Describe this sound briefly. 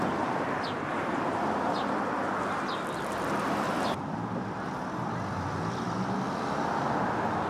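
Outdoor city ambience.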